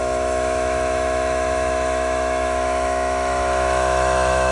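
Electric air compressor of a JNR air-ride suspension on a Harley-Davidson motorcycle running with a steady whine, a little louder near the end, pumping up the rear air suspension on a test run after the compressor repair.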